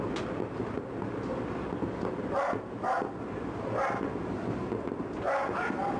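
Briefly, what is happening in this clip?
Aerial fireworks shells bursting at a distance.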